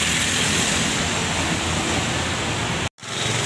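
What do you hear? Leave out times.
Busy road traffic, with motorcycles, auto-rickshaws and cars passing in a steady stream of engine and tyre noise.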